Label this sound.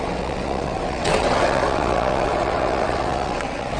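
lawn tractor engine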